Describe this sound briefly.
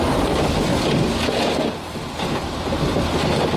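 Komatsu D60P crawler bulldozer working: its diesel engine runs steadily under load while the steel tracks clank and the blade pushes through broken rock, giving frequent irregular knocks and scrapes.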